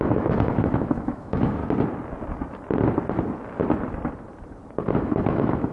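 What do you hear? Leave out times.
Wide starmine fireworks.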